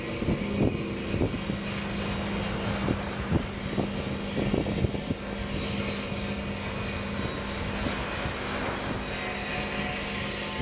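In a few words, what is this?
boat engine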